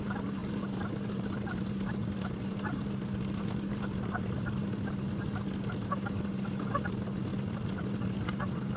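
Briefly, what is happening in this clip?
A fishing kayak's trolling motor runs steadily with a low hum as the kayak moves along.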